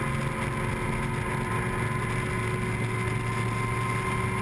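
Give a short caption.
Vintage race car engine running hard at speed, heard from an onboard camera in the open cockpit with wind noise. Its pitch climbs slowly along the straight.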